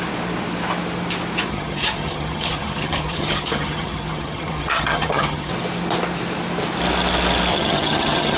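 Light clicks and rustles as a Super 8 film box and reel are handled, the sharpest click about five seconds in. About seven seconds in, a Super 8 film projector starts running with a steady mechanical whirr.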